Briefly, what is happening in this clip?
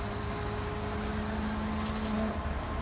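A city bus driving, heard from inside the cabin.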